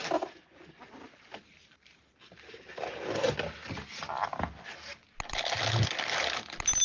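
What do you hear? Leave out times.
Gloved hands handling and opening a cardboard pistol box: short bursts of cardboard scraping and rubbing, with brief spells of total silence between them.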